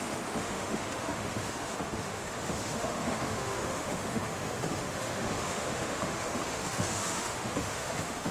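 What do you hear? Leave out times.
Wind buffeting the phone's microphone over water washing against a kayak at sea.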